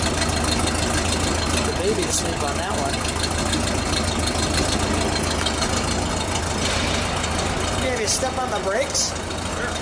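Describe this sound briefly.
1970 Plymouth Superbird's 440 cubic-inch V8 idling steadily through its twin exhausts.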